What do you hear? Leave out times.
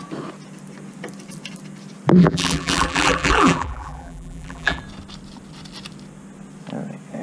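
Air impact wrench hammering on the lower ball joint nut in several short bursts.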